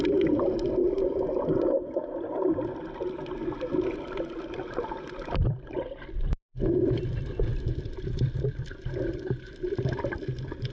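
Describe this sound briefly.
Underwater sound picked up by an action camera held among snorkelers: muffled water rushing and bubbling.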